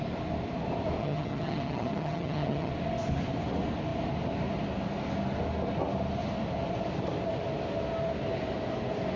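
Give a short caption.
Electric metro train heard from inside the passenger car while it runs along the track: a steady rumble of wheels and running noise.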